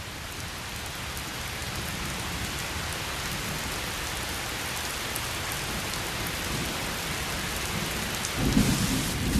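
Steady rain falling, fading in at the start, with a low rumble of thunder swelling near the end.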